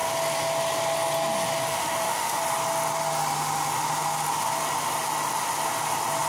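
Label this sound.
hair dryer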